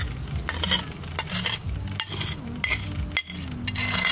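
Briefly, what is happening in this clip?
A metal spoon scraping and knocking against a bowl while sugar is scraped out of it.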